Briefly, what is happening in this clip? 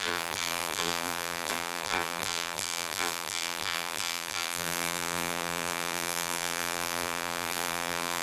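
A stone hammer striking hot iron on a stone anvil.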